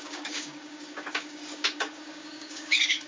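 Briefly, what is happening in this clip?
A steady motor hum runs while wooden parts are knocked and handled.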